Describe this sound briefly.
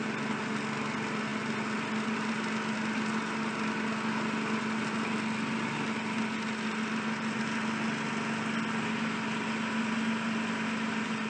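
7¼-inch gauge miniature works locomotive running steadily along the track, its motor holding a constant pitched hum.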